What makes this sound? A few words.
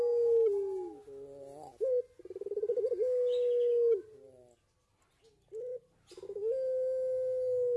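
dove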